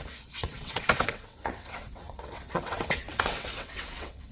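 Light taps and soft rustles of a hardcover book being handled and turned over, a few small knocks about a half to three seconds in.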